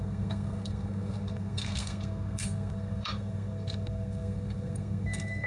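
Light, scattered clicks and taps as a metal cookie scoop drops dough onto a parchment-lined baking tray and white chocolate pieces are set onto the dough balls, over a steady low hum.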